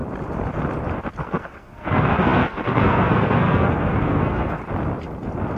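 Wind buffeting the camera microphone and a mountain bike rattling and jolting over a rocky trail on a descent, louder from about one and a half seconds in.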